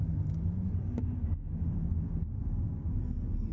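Car engine and road noise heard from inside the cabin as the car drives slowly, a steady low drone, with a brief click about half a second in.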